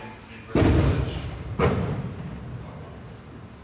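Two heavy thumps about a second apart, the first the louder, each with a low ringing decay.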